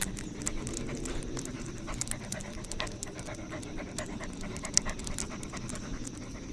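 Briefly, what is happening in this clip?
A dog panting steadily, with scattered light clicks and knocks.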